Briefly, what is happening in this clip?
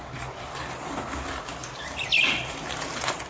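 Rustling and rattling of a wire travel cage and its carry bag as they are handled.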